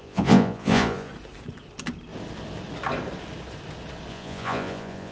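Two loud metallic clunks of a fuel-pump nozzle being handled, a click about one and a half seconds in, then a diesel fuel pump running with a faint steady hum. Two soft breaths come about a second and a half apart over it.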